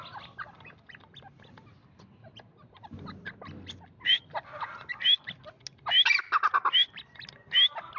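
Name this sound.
grey francolin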